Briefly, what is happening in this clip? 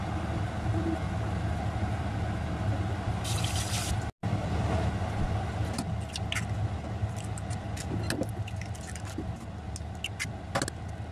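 Food preparation at a kitchen counter over a steady low hum.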